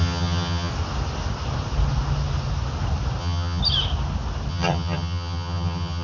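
Outdoor park ambience: low wind rumble on the microphone with a steady low hum, and a bird chirping briefly about three and a half seconds in and again at the end. A single sharp click sounds about four and a half seconds in.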